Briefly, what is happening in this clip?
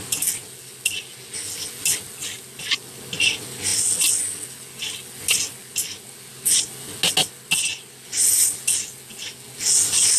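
Spatula scraping and knocking against a wok as diced chicken is stir-fried, with short spells of hissing sizzle.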